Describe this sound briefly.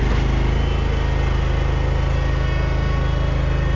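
An engine running steadily.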